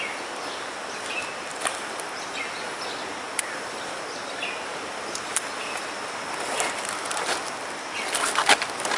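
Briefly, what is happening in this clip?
Steady rush of a small forest stream, with short high chirps scattered throughout.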